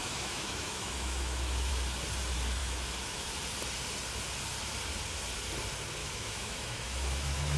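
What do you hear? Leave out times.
Diced vegetables and tomato paste sizzling steadily as they roast in a Dutch oven.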